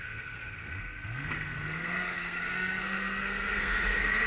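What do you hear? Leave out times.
Snowmobile engine running under throttle while riding, its pitch climbing and easing off again several times as the machine speeds up and slows. A steady high whine runs above it, with wind rumble on the microphone underneath.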